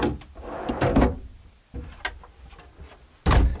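Solid-wood cabinet doors and a pull-out drawer being handled: scattered clicks and knocks, with one loud thump about three and a half seconds in.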